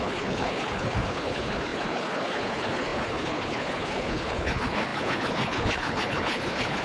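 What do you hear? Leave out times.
Steady, even rushing outdoor noise.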